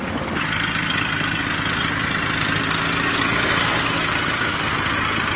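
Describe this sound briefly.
Engine of a tracked rice-sack carrier running steadily as it crawls across the harvested paddy, loaded with about 80 sacks of rice.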